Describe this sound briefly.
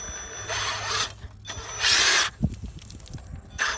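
RC scale truck's brushless electric motor whining steadily as the truck crawls through thick mud.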